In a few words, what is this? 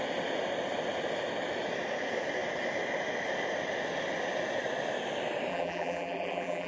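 gas torch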